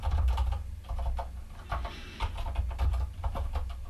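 Computer keyboard typing: quick, irregular key clicks as a terminal command is typed out, over a low steady hum.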